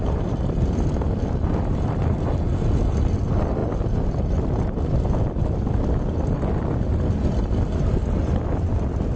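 Steady rush of wind buffeting the microphone of a camera riding on a moving vehicle, with road noise beneath.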